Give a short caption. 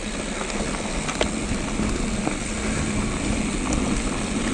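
Electric mountain bike rolling fast down a dirt and rock trail: steady wind and tyre noise with scattered knocks and rattles from the bike.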